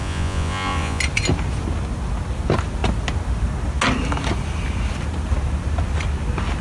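Salyut-S folding bicycle being lifted and moved about: a handful of clicks and knocks of metal parts, the loudest about three and a half seconds in, over a steady low rumble. A brief pitched squeak comes about half a second in.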